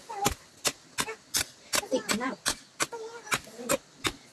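A garden hoe chopping into the ground with quick, evenly spaced sharp strikes, about three a second.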